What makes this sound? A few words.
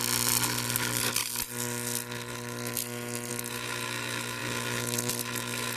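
electrical hum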